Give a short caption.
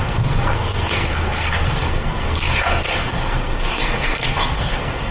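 Glossy photobook pages being turned and smoothed by hand: a few soft paper rustles and slides spread out.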